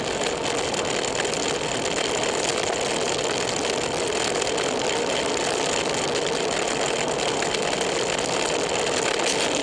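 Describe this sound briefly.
Steady rush of wind and road noise on a Contour action camera's microphone, carried along at riding speed in a pack of road bikes, unchanging throughout.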